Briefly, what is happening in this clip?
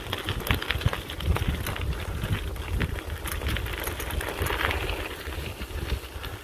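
Bicycle tyres rolling over a gravel towpath, a steady crunching full of small crackles, over a low rumble.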